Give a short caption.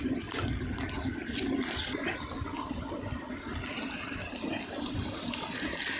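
Shallow stream of water running steadily.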